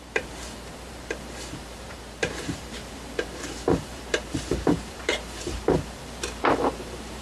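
Kitchen knife slicing oyster mushrooms on a wooden cutting board: irregular sharp taps of the blade striking the board, about fifteen of them, the loudest near the end.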